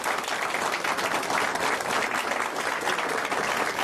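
A crowd applauding: many hands clapping together in a steady, dense patter.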